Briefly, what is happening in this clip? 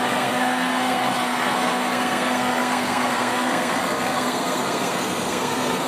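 Asphalt paver finisher running steadily: a constant engine and machinery drone with a steady whining tone.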